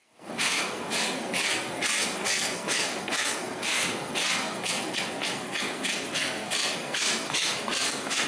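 Saffiano leather edge being sanded by hand with brisk back-and-forth strokes, about two to three rasping rubs a second, stopping shortly before the end: the edge being smoothed before edge paint.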